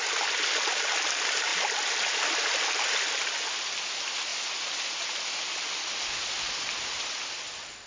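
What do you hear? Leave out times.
Insects calling.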